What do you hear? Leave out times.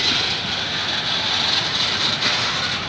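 Empty bauxite wagons of a freight train rolling past.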